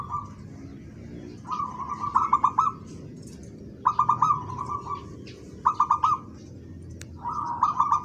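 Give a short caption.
Zebra dove cooing in short rattling phrases of quick notes, repeated over and over with brief gaps.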